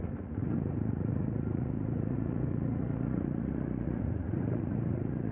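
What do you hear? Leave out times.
Classic Legends Yezdi Roadster's 334 cc single-cylinder engine running under way at moderate road speed, heard from the rider's position with wind and road noise.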